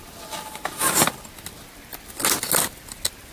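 Soft scrapes and clicks of a hand tool working the metal needles on a Passap double-bed knitting machine: a brushing scrape a little after half a second in, then a few sharper clicks near the end.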